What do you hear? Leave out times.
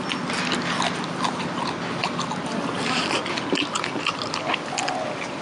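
Close-up chewing of sauce-coated fried chicken, with wet mouth clicks and smacks scattered throughout.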